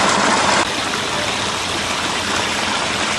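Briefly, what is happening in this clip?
Water of a pondless waterfall splashing and rushing over boulders down a rocky stream bed, a steady rush of noise.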